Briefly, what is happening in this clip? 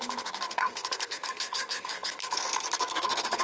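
A handheld brush scrubbing rust off a rusty cast-iron coin bank.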